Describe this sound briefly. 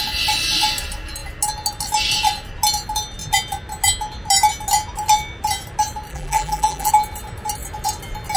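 Cowbells on grazing cows clanking irregularly and continuously as the animals move their heads while feeding, each clank ringing at a mid pitch.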